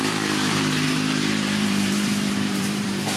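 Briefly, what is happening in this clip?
A motorbike engine running at a steady speed.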